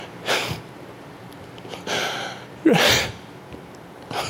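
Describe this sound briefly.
A man's breaths and short sighs close to a handheld microphone.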